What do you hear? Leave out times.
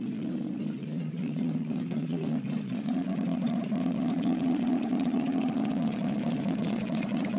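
Land Rover 2.25-litre petrol four-cylinder engine running with no exhaust system, gases exiting straight from the exhaust manifold.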